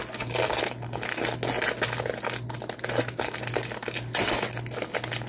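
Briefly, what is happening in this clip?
Thin plastic packaging crinkling and rustling as it is handled and pulled off a pillow, with a few sharp crackles. A steady low hum runs underneath.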